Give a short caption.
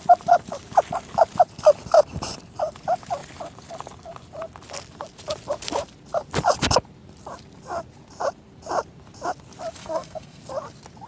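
Rabbit noises.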